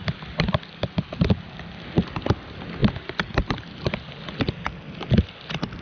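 Rain falling steadily on open water: an even hiss, with many irregular sharp taps of individual drops landing close by.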